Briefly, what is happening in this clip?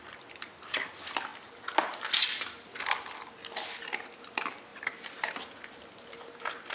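Dogs crunching dry kibble and pushing it around in their food bowls: a run of irregular crisp crunches and clicks.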